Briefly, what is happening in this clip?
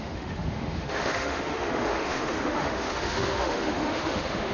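Water rushing and lapping along the hull of a 1977 Alcort Sunfish dinghy under sail, with wind on the microphone.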